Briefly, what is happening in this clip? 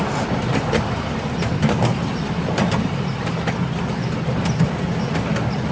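7¼-inch gauge miniature railway train running along the track, heard from a passenger car: a steady low drone from the small diesel locomotive with frequent irregular clicks and rattles from the wheels on the rails.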